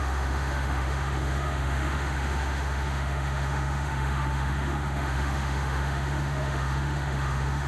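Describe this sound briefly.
Heavy construction machine's diesel engine running steadily at an even speed, a low, unchanging drone with no revving.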